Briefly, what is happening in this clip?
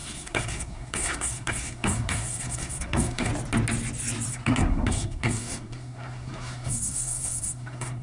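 Writing on a board: a long run of quick scratching strokes and sharp taps, with a steady low hum underneath.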